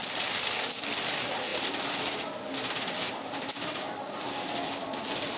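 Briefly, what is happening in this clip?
Rapid, irregular clicking and clattering of small hard objects, with faint voices behind.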